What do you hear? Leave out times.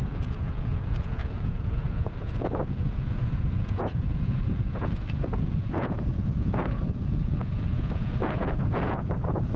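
Mountain bike ridden fast on smooth asphalt: heavy wind buffeting on the microphone over the rolling sound of its tyres, with scattered irregular clicks.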